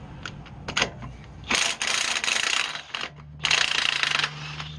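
Cordless impact wrench hammering on a front-suspension nut in two bursts of about a second each. A few light metal clinks come first, as the impact socket goes onto the nut.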